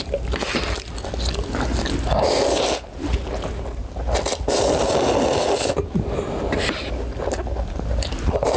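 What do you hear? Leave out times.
Close-miked chewing of a mouthful of cooked beef bottom round steak, with many wet mouth clicks.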